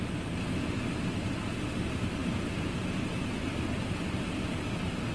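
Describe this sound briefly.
A steady, unchanging low rumble, like a distant engine or traffic drone, with a faint high steady tone above it.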